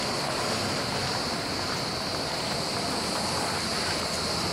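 Steady waterside ambience: an even hiss of wind and lapping water, with a constant high-pitched insect buzz over it.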